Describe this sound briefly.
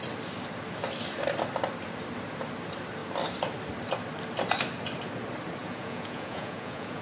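Socket wrench on a long steel extension clinking and clicking against motorcycle cylinder-head bolts as they are run down and tightened: scattered metal clinks and short runs of quick clicks.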